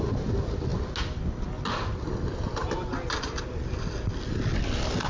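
Wind buffeting the microphone as a low, uneven rumble, with a few short sharp sounds over it.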